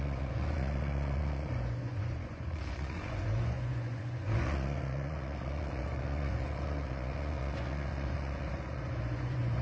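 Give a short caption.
Old farm tractor's engine running steadily while it works a hydraulic sugarcane loader, its note dipping and picking up again a few times as the loader takes the load.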